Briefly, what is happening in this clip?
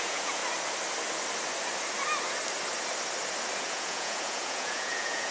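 Rocky mountain river flowing over stones: a steady, even rush of water, with a few short chirps over it now and then.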